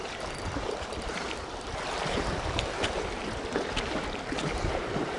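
Sea surf washing against shoreline rocks, a steady rushing noise with wind on the microphone, and a few faint scattered ticks.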